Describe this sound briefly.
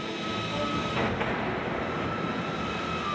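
Large eccentric mechanical stamping press of an automotive tandem press line running: a continuous dense machine noise with steady whining tones over it.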